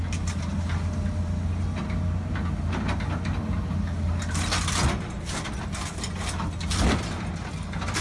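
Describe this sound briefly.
John Deere 330 excavator's diesel engine running steadily, heard from inside the cab.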